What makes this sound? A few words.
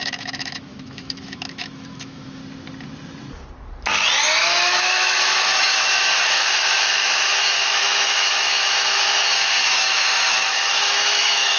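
circular saw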